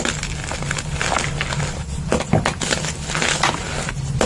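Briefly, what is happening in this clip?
Soft pearly gym chalk blocks being crushed and crumbled by hand into powder: a continuous, irregular run of dry crunches and crackles.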